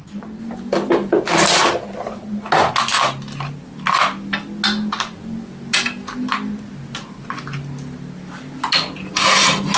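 Metal lathe fittings being handled: irregular clinks, knocks and scrapes as a tool rest is set into the banjo and the chuck is worked on, with longer scrapes about one and a half seconds in and near the end. A faint low hum runs underneath.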